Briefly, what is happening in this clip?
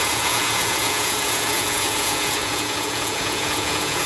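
Homemade band sawmill running with a steady mechanical noise.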